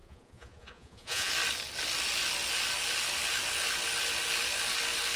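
Air ratchet running steadily on the engine's fan hub bolts, unscrewing them to take the fan off; it starts about a second in and falters briefly once.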